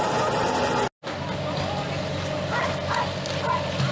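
People's voices and general commotion; the sound drops out completely for a moment about a second in. Afterwards it is quieter, and a dog barks a couple of times near the middle.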